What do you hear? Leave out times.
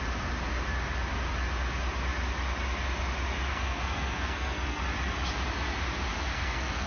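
Siemens ALC-42 and GE P42DC diesel locomotives moving slowly past at close range: a steady heavy diesel rumble with wheel-on-rail noise.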